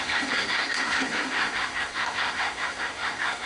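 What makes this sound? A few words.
model steam locomotive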